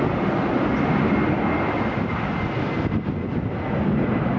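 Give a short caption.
Jet engines of a Boeing 767-300ER climbing out after takeoff: a steady rumble with a faint whine that drifts slightly down in pitch.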